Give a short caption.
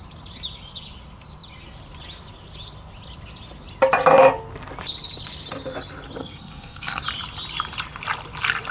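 Briggs & Stratton lawn mower engine being pull-started with a new recoil cord: about eight quick pulls in a row.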